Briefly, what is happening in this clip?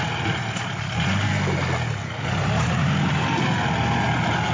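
Kubota tractor's diesel engine running under load while pulling a disc plough through the soil.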